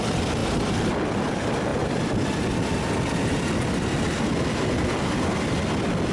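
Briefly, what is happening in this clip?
Onboard sound of a Sodi rental kart at racing speed: its engine running hard, rising and falling in pitch through the corners, under a heavy rush of wind and road noise.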